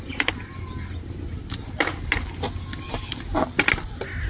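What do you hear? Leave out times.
Kitchen handling sounds from cooking: scattered clinks and knocks of pots, dishes and utensils.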